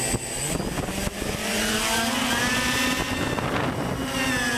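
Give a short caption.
Multirotor drone's electric motors and propellers spinning steadily on the ground.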